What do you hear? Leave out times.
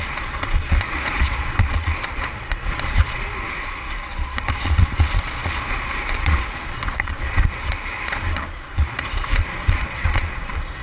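Wind buffeting the microphone of a helmet-mounted GoPro on a BMX cruiser riding a dirt track, a gusty low rumble with tyre noise and scattered sharp knocks from the bike over the bumps.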